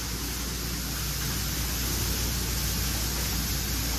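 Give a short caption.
Washworld Razor Double Barrel touchless car wash spraying water and foam over a car: a steady hiss of spray that builds gradually.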